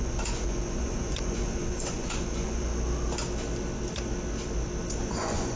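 Scattered clicks of a computer keyboard and mouse, about half a dozen at irregular intervals, over a steady hum and hiss from the recording setup.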